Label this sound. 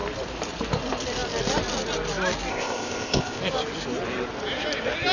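shouting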